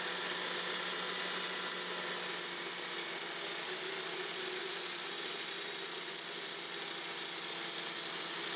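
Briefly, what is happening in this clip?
Wood-Mizer LT35 portable bandsaw mill running steadily, its band blade cutting through a white oak log.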